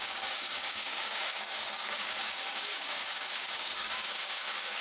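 Fish pieces deep-frying in hot oil in a steel kadhai: a steady, hissing sizzle.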